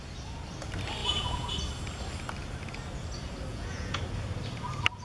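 Outdoor background with a steady low rumble, a few short high chirps a second or so in, and a sharp click near the end.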